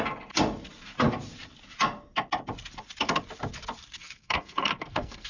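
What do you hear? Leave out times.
Open-end wrench working the oil cooler line's flare nut at the radiator fitting: a long run of irregular metal clicks, knocks and scrapes as the wrench is turned and repositioned on the freshly threaded, partly seized nut.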